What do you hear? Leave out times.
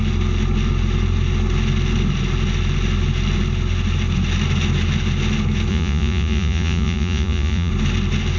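Motorcycle engine running steadily at highway cruising speed, heard from a camera mounted on the bike, with wind and road noise rushing past.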